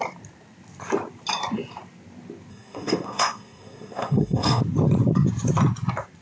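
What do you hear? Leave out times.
Plastic and metal parts of a child's bike clicking and knocking as its front wheel and axle are handled and fitted by hand.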